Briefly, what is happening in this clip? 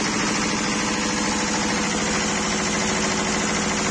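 Twin-cylinder diesel engine of a ROXVEL 20 kVA generator set running steadily, a fast, even beat of firing pulses over a strong hum.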